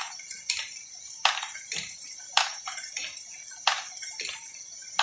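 Lego Great Ball Contraption module with strain wave gearing running: sharp plastic clicks and clacks, about one every half second to second, as the mechanism moves and drops its plastic balls. A steady high-pitched whine from the drive motor runs underneath.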